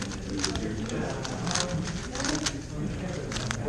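GAN356X 3x3 speedcube being turned rapidly during a solve: a quick, irregular run of plastic clicks and rattles from the layers, over background chatter of people in the room.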